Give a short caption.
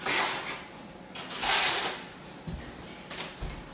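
Movement and handling noise: two short swishes and a few soft low thumps as someone moves around the table.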